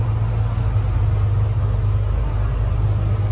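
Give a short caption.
Fishing boat's engine droning steadily under way, with rushing wind and water from the wake.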